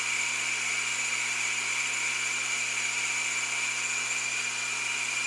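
Logan metal lathe running steadily while its boring bar takes a light spring pass inside the bore of a cast iron chuck back plate: a constant hum with a steady high whine.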